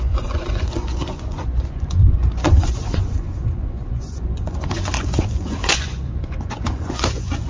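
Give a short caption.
A cardboard box being unpacked by hand: packing tape slit with a folding knife, flaps pulled open, and packaging scraped, rustled and lifted out, with scattered clicks and knocks.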